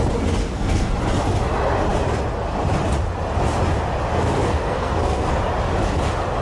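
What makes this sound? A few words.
train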